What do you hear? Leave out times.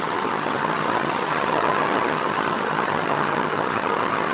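Strong wind rushing steadily through the treetops as a continuous hiss, swelling slightly now and then.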